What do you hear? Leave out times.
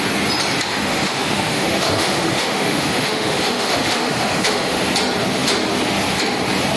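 Industrial washing machinery running in a garment-washing plant, a steady mechanical din.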